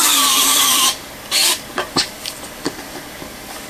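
Cordless electric precision screwdriver running for about the first second, its small motor whining at a slightly wavering pitch, then a brief second run, followed by a few light metallic clicks as screws and parts are handled.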